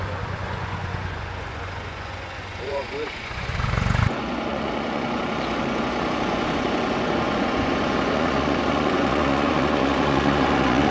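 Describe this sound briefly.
Farm tractor engines running.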